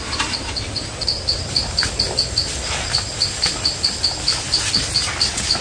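Insect chirping in a steady rhythm of short high pulses, about six or seven a second, from about a second in. A short scuffing rustle comes near the start, and faint footstep-like clicks are scattered through.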